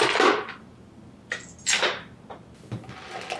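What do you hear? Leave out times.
Machined metal parts tipped from a plastic tub into a vibratory tumbler bowl, clattering against each other and the stainless steel media in the bottom. Two long bursts of clinking.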